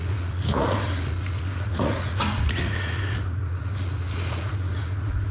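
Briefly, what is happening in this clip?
A boning knife cutting and knocking against a cutting board as pork shoulder meat is trimmed of sinew.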